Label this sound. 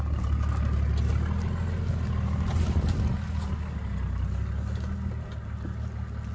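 vehicle engine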